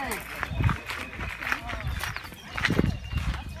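Indistinct voices of people talking, with a couple of low thumps about a second in and near three seconds.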